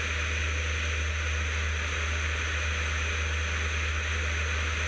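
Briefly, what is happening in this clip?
Yak-52's nine-cylinder M-14P radial engine and propeller running steadily in flight, mixed with the rush of airflow over a wing-mounted camera.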